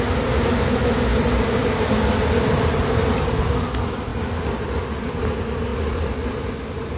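Honey bees buzzing in numbers at a hive entrance, a steady hum that grows fainter about three and a half seconds in.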